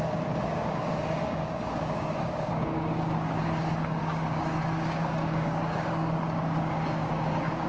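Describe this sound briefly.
Caterpillar D8K crawler tractor's diesel engine running steadily as it tows a 463G hydraulic scraper stripping topsoil.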